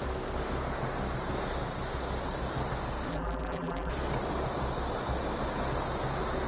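Surf breaking against the jetty rocks, a steady rush of waves, with wind buffeting the microphone.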